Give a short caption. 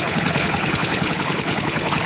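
Lift-type concrete mixer machine running.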